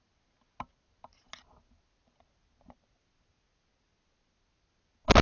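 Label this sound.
shotgun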